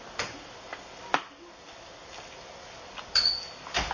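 A metal fork clinking and scraping against a glass mixing bowl while stirring a thick, sticky chicken, flour and egg filling: a few sharp clicks, a short ringing clink a little after three seconds, and a dull knock near the end as the bowl is gripped.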